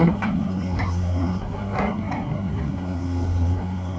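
Heavy diesel engine of the recovery machinery running with a steady low drone, swelling a little until about three and a half seconds in, with a few short knocks and clatters over it.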